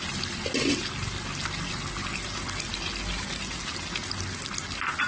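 Mutton curry gravy simmering and bubbling in an open wok, a steady wet crackle, with a short knock about half a second in.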